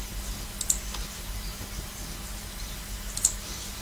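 Computer mouse clicks: a couple about a second in and another near the end, over a steady low hum.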